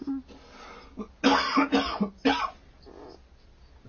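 A person coughing: a brief throat-clearing at first, then a quick run of about four coughs in the middle.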